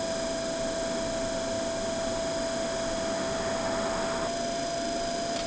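Chinese diesel air heater starting up: its blower fan runs with a steady whine over a rush of air. Near the end its fuel pump begins to tick, pushing fuel through a line that is not yet primed.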